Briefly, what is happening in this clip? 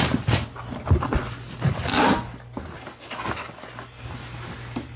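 Cardboard box being opened by hand: flaps scraping and packing paper rustling and crinkling.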